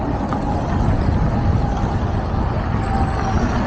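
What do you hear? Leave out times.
Road traffic.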